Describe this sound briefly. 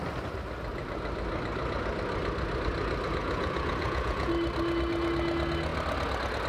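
Old tractor engines chugging as a line of vintage tractors drives past one after another. The sound swells and eases as each machine goes by.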